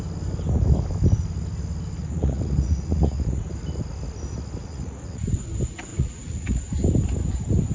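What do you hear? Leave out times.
Insects chirping outdoors.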